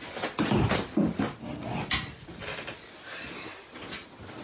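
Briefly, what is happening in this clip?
Soft thumps and rustling of pillows and stuffed animals being handled and dropped on a bed.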